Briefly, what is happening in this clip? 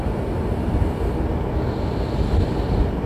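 A person breathing close to the microphone.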